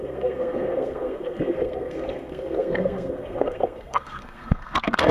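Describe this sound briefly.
Water gurgling and sloshing around a fishing boat.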